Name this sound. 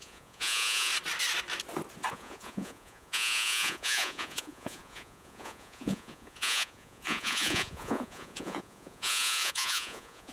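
power drill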